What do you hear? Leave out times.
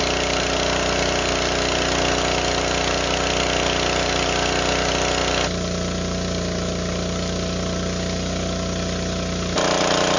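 Small engine of a water pump running steadily under load.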